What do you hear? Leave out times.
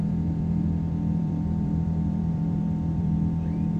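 Boeing 777-200's Pratt & Whitney turbofan engines at takeoff thrust, heard from inside the cabin: a loud, steady drone with deep, unchanging hum tones under a hiss of rushing air.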